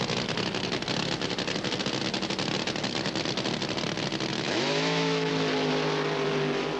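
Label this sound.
race car engine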